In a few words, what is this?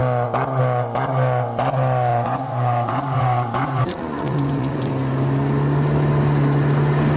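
car exhaust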